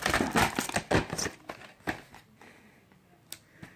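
Plastic VHS clamshell case and cassette being handled: a quick run of clicks and rattles in the first second and a half, tailing off, then two faint clicks near the end.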